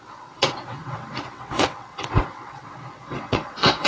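Small sharp clicks and taps from a precision screwdriver and the bare metal chassis of a Sony A7 II camera being handled on a work mat. The clicks come every half second to a second, with the two loudest close together near the end.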